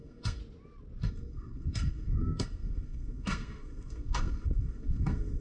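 A steady series of sharp blows, about eight of them, a little under a second apart.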